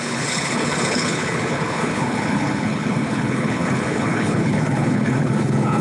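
Highway traffic heard from a moving vehicle: motorcycle and truck engines and tyre and road noise in a steady rush that grows louder. A steady pitched tone of several notes comes in near the end.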